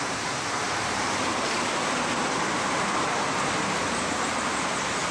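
Steady road traffic noise, a little louder in the middle.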